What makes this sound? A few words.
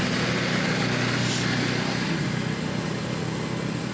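vehicle engine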